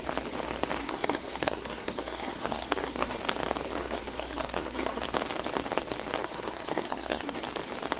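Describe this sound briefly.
Heavy rain pouring down, a steady dense patter of countless drop hits.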